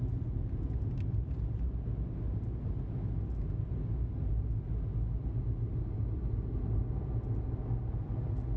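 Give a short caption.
Car driving at a steady speed: a steady low rumble of engine and tyre noise on the road surface.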